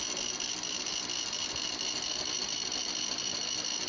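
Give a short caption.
Yaskawa SGM-01V3NT21 100 W AC servo motor running on a test bench, driven by its servo drive. It gives a steady high whine of several tones over a rough mechanical noise.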